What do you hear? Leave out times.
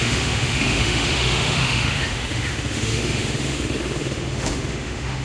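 A vehicle engine running steadily, a low rumble with a faint hiss over it.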